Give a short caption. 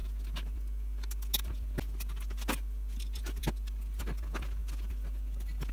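Scattered light clicks, taps and rattles of metal parts and wired panels being handled and fitted into a small aluminium power supply chassis by hand, over a steady low hum.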